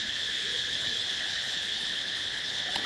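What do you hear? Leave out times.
A steady, high-pitched chorus of insects droning without a break.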